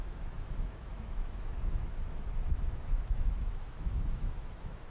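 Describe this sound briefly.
Outdoor garden ambience: a steady high-pitched insect drone over wind rumbling on the microphone.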